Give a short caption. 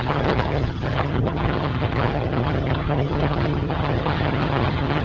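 Wind buffeting the microphone on a maxi-scooter riding at road speed: a steady low rumble of wind and road noise.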